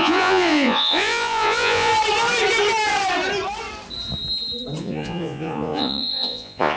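Men's voices shouting and calling in long drawn-out cries, loud for the first three or four seconds and then quieter. Short high whistle tones sound about four and six seconds in.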